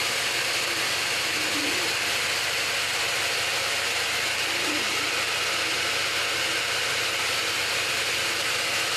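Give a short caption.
FDM 3D printer running a print: the steady whir and hiss of its cooling fans with a low motor hum underneath.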